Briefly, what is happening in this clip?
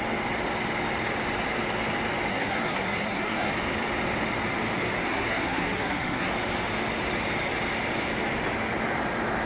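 Airbus A300-600F freighter on final approach, its twin Pratt & Whitney PW4158 turbofans giving a steady jet rumble with a high whine on top.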